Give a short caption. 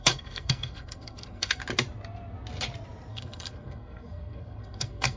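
Irregular sharp plastic clicks and taps as a clear cassette is handled and set into the Onkyo K-505X deck's motorized cassette loading mechanism.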